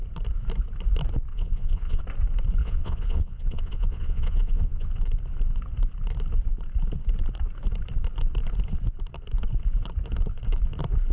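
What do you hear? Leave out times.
Heavy wind buffeting on the microphone of a camera riding along on a mountain bike, over the steady low rumble and rattle of the bike rolling over the trail.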